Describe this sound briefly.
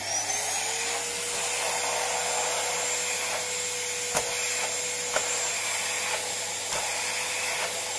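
Corded vacuum cleaner switched on.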